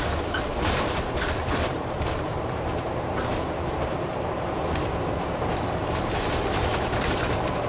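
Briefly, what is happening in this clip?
Inside a route bus on the move: the diesel engine's steady low hum under road noise, swelling now and then, with scattered knocks and rattles from the cabin.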